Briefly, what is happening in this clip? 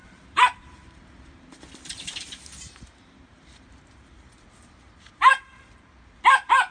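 Fox terrier barking: about twenty short, high-pitched barks in quick bursts of several at a time.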